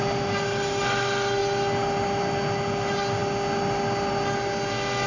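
A CNC router spindle running with a steady whine while its bit engraves lettering into a wooden board, the noise of the cutter in the board heard beneath it.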